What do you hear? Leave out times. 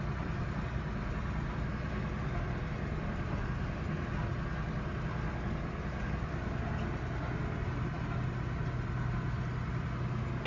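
Tractor engine running steadily with a low hum.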